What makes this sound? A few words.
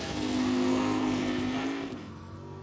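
car engine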